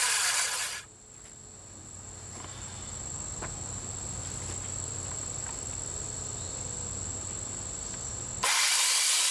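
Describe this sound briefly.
Circular saw ripping a 2x4 lengthwise, its blade and motor running steadily under load.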